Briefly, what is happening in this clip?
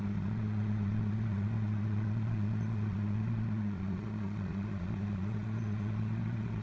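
Asphalt cold-milling machine working the street with a steady low diesel drone.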